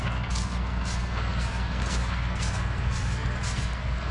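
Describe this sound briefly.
Steady low engine hum of street traffic.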